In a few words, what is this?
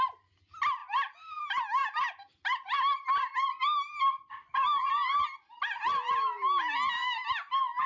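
dog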